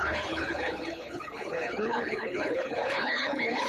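Several people talking at once: overlapping chatter with no single clear speaker.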